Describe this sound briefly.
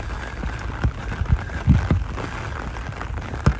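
Steady rain falling on wet pavement and grass, a continuous hiss.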